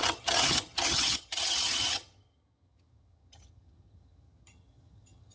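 Impact wrench (rattle gun) run in several loud short bursts, the last the longest, tightening nuts as a motorcycle's drive chain is adjusted. It stops about two seconds in, leaving a few faint clicks.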